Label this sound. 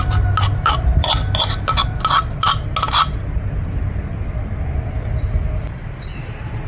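mortar and pestle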